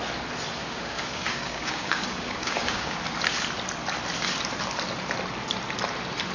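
Several month-old Šarplaninac puppies eating dry kibble from a round feeding pan: irregular small clicks and crunches.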